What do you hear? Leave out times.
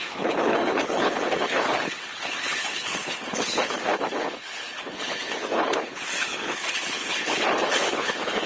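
A freight train passing close by.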